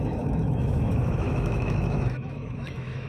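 Vehicle engine and road noise heard from inside a vehicle driving a mountain road, a steady low rumble that drops away about two and a half seconds in.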